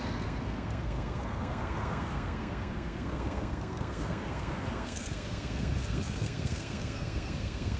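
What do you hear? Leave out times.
Steady low outdoor rumble of wind on the microphone and distant traffic, with a few faint clicks.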